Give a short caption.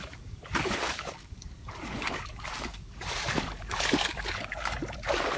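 Shallow stream water splashing and swishing in irregular surges as legs wade through it.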